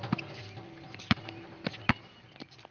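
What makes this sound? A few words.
basketball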